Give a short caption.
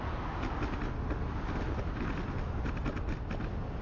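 Riding noise from a bicycle: a steady low wind rumble on the microphone, with scattered sharp rattling clicks from the bike.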